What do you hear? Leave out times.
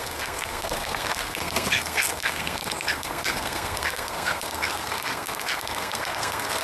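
A flock of common grackles foraging on the ground, giving a dense, irregular run of short, sharp calls that overlap one another.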